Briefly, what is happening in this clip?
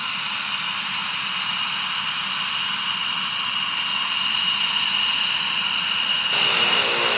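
Panavia Tornado's twin RB199 turbofan engines running at taxi power as the jet rolls past, a steady high whine over a rushing hiss.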